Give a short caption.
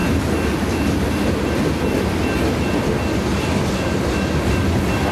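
Freight cars of a Union Pacific manifest train rolling past: a centerbeam flatcar and covered hoppers making a steady rumble and rattle of steel wheels on rail. A faint, steady high-pitched tone rides over it.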